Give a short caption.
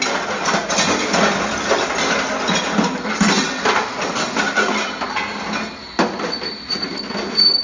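Objects being scraped and rattled against the inside of a large brass pot by hand: a dense, continuous metallic grinding full of clinks and knocks.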